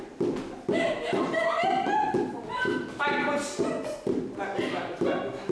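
Indistinct voices of several people talking, with a few sharp knocks or taps scattered through.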